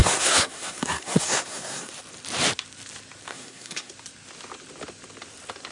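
Handling noise: fabric and fingers rubbing and bumping the phone's microphone as the phone is moved about. There is a loud rustle with a few knocks in the first second and a half, another rustle near the three-second mark, then only faint clicks.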